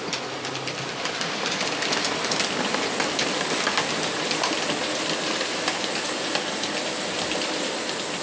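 Märklin HO scale model trains running on the layout's track: a steady rattling rolling noise with scattered light clicks, a few sharper clicks about midway.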